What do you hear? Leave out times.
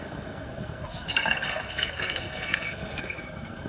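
A few light clicks.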